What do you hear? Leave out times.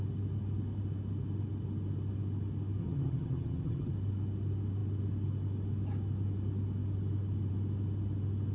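Turboprop airliner's engines and propellers droning steadily, heard from inside the passenger cabin, with a strong low hum.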